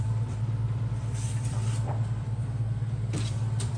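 A steady low machine hum, with a couple of faint knocks.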